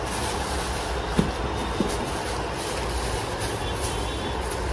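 Steady low background rumble of room ambience, with a couple of soft short knocks a little after a second in and at about two seconds, as a sneaker is pulled on and handled.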